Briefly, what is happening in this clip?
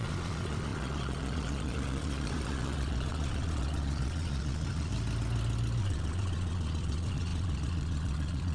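Engine of a 1980s full-size Ford Bronco running at low revs as the truck crawls over rocks, growing louder as it comes closer.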